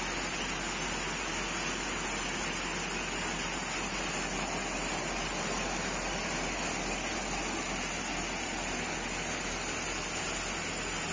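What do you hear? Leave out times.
Mahindra Arjun 555 DI tractor's four-cylinder diesel engine running steadily under load, driving a Bansal multicrop thresher as it threshes soybeans. The thresher's whir and a steady high hiss run over the engine.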